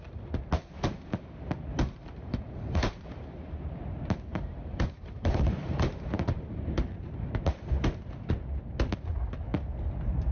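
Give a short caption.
Festive salute: salute guns booming and fireworks shells bursting overhead in a dense, irregular run of sharp bangs and crackles.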